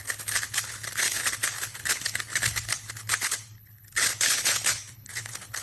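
Super RS3M V2 Ball Core 3x3 speed cube being turned fast by hand: a rapid run of light plastic clicks as the layers snap round, with a brief pause about two-thirds through.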